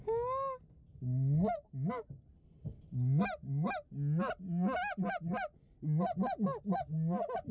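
Hand-blown goose calls sounding a run of honks and clucks, each note breaking upward in pitch. The notes come few and spaced at first, then fast and close together from about three seconds in, calling to geese circling the decoy spread.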